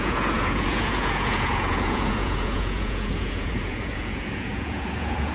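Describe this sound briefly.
Street traffic.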